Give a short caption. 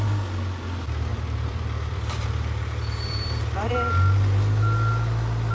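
Case 570T backhoe loader's diesel engine running loud and changing speed as it works.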